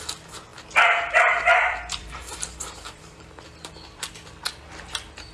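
A dog barking three times in quick succession about a second in, followed by scattered faint clicks.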